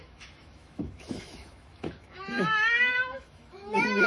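A young girl imitating a cat: one drawn-out meow, rising then held, about two and a half seconds in, after two soft knocks.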